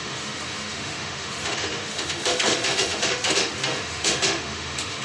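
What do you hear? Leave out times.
Small stainless-steel bowl and utensils clinking and scraping while cooking.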